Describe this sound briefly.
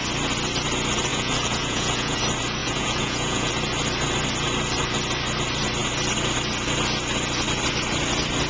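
Machinery for removing acid-etched graffiti from window glass running steadily: a constant, unchanging machine drone.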